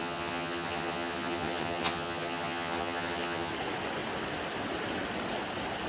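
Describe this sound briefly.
Mountain stream rushing steadily over rocks. Three short, sharp clicks stand out above it.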